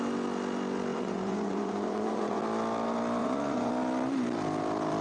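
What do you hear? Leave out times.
KTM motorcycle engine pulling under acceleration, its pitch climbing steadily.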